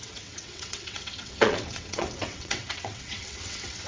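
Chopped garlic and ginger sizzling in hot coconut oil in a clay pot, stirred with a wooden spatula. One loud knock about one and a half seconds in, then a string of lighter knocks as the spatula works against the pot.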